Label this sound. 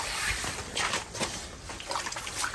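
water splash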